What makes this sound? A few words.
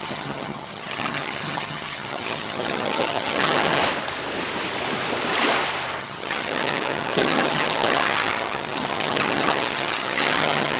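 river waves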